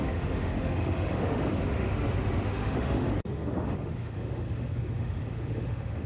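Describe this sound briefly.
UTV (side-by-side) engine running as it drives along a dirt trail, with heavy wind noise on the phone's microphone.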